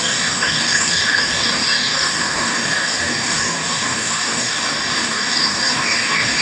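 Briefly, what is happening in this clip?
Steady high-pitched chirring with short repeated chirps, like an insect chorus.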